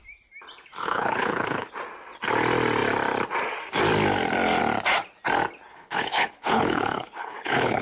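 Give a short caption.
Gorilla roaring.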